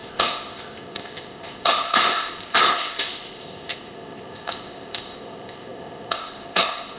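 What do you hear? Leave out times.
About seven sharp clicks with short ringing tails, in irregular groups. They come from the ATV's handlebar throttle and cable adjuster being worked and released while the throttle cable free play is set.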